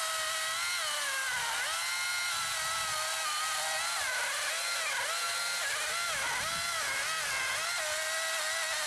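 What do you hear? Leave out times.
Einhell GE-LC 36/35 LI 36-volt cordless chainsaw cutting through a thick log.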